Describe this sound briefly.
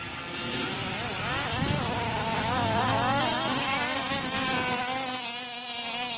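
Two-stroke gas engines of 1/5-scale radio-controlled buggies (HPI Baja 5B type) revving up and down as the cars race, the pitch wavering quickly.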